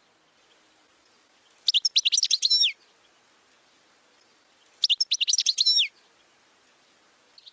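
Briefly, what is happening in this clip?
European goldfinch singing in phrases of rapid, high twittering notes. There are five phrases with short pauses between them.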